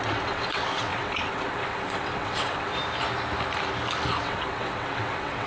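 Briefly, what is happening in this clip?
Spicy Doritos tortilla chips being bitten and chewed: scattered short, sharp crunches and clicks over a steady low hum.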